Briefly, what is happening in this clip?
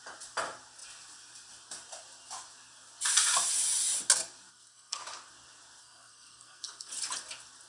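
Kitchen clatter: scattered knocks and clinks of a pot, dishes and utensils being handled on a countertop.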